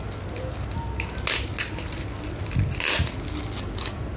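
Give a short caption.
Plastic packaging crinkling as it is handled, bubble wrap and a clear plastic bag around an LCD panel. There are two loud crackly rustles.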